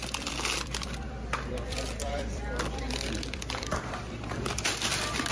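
Plastic bags of frozen broccoli crinkling and crackling as they are handled, in short irregular bursts over a steady low hum.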